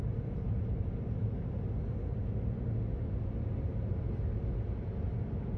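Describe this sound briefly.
Steady low road rumble of a car driving at about 70 to 80 km/h, heard from inside the cabin, with a faint steady hum running through it.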